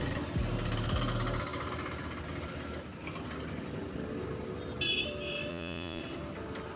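Busy street traffic heard from a moving scooter, with a vehicle horn giving two short beeps a little past halfway.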